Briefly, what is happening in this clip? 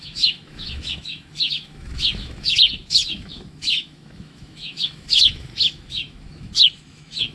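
House sparrows chirping.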